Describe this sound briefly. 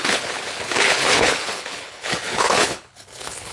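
Clear plastic packing wrap crinkling and rustling as it is pulled off a ceramic bonsai pot, in irregular bursts.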